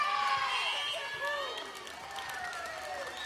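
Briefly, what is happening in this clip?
Indoor volleyball rally: volleyball hits on the hardwood court mixed with overlapping voices of players and spectators calling out.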